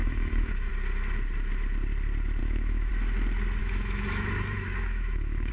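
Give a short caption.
Harley-Davidson Ironhead Sportster XL1000's air-cooled V-twin engine running under way, heard from on the bike, its note rising and falling with the throttle several times.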